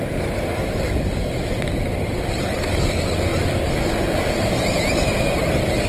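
1/8-scale electric RC buggies racing, their motors giving faint whines that rise and fall a few times over a steady background rush.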